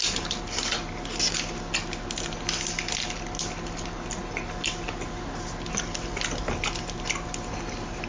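Close-miked chewing and biting of large burgers: soft, irregular wet mouth clicks and smacks, over a steady low hum.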